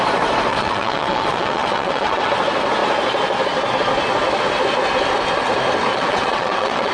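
Shantui crawler bulldozer's diesel engine and steel tracks running steadily as it works, fading in just after the start.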